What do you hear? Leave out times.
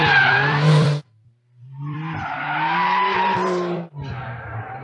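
Porsche 911 GTS (992) with its turbocharged three-litre flat-six pulling hard through the sports exhaust while its tyres squeal in a slide, the pitch wavering up and down.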